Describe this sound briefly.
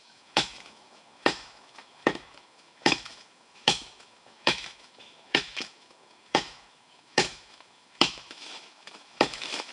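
Wood being chopped by hand.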